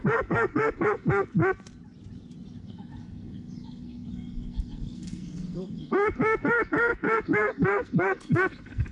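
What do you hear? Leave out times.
Hunter's duck call blown in two quick runs of about ten loud quacks each.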